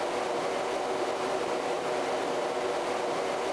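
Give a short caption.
Steady machinery drone in a boat's engine room: an even running noise with a hum of several steady tones, unchanging throughout.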